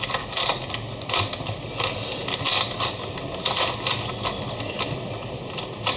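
Plastic clicks of a handmade cutter cube, a 3x3 puzzle cube built from a YJ Guanlong, as its layers are turned by hand: short sharp clicks at an uneven pace, about one or two a second.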